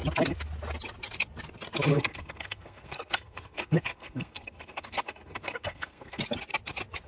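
Metal spanners clicking and tapping on the nuts and bolts of a Bell & Gossett 100 series circulator pump's iron flange as they are turned, in irregular sharp clicks.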